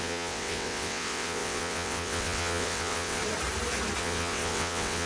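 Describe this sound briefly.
Steady rush of a shallow rocky river flowing, an even hiss with no separate events.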